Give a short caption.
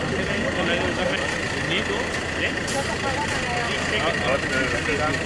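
Indistinct chatter of several voices, with no clear words, over a steady high-pitched machine whine and low hum.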